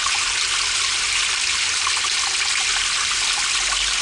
Lavoir Saint Léonard à Honfleur (Calvados)
18 February, 18:10